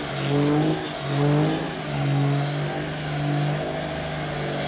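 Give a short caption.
Dodge Ram pickup's engine held at high revs in a burnout, its rear tires spinning in smoke.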